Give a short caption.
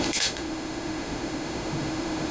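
Hammer of a Ruger New Model Single Six .22 single-action revolver being thumbed back.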